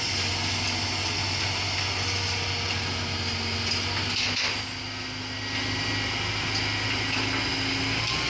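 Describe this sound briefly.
Terex truck crane's engine running steadily as it lowers a steel lattice catenary mast.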